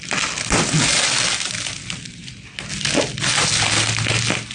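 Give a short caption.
Plastic bubble-wrap packaging crinkling and rustling as it is handled and cut open with scissors, in irregular bursts with sharp clicks and crackles and short pauses between.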